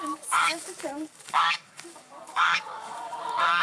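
Poultry calling from the coop: four loud calls, about one a second.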